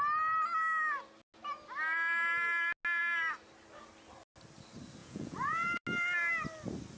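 Two cats in a standoff, caterwauling: three long, drawn-out yowls, each rising and then falling in pitch, the sign of a territorial fight brewing. Near the end the yowling gives way to a harsh, rough, noisy spell.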